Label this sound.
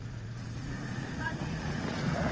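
off-road vehicle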